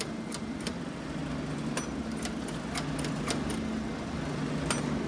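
Metal crank of a coin-operated bouncy-ball vending machine being turned, giving a series of sharp, irregular clicks, over a steady low hum.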